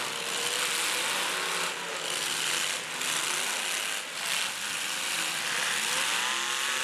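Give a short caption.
Several demolition derby cars' engines revving up and down at once, their pitches rising and falling over each other, with a few sharp bangs of cars hitting each other.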